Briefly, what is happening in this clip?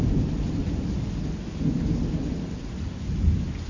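Thunderstorm ambience.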